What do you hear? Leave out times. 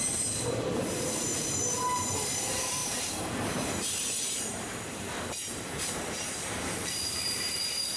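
Cars of a Norfolk Southern double-stack intermodal freight train rolling past: a steady loud rumble of steel wheels on the rails, with thin high-pitched wheel squeals that come and go.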